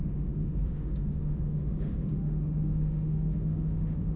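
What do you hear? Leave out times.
Cabin drone of an Airbus A320 taxiing, heard from inside the cabin: a steady engine hum with a low rumble beneath.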